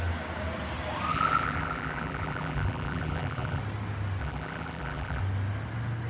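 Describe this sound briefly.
Idling vehicle engines, with a police siren giving short whoops.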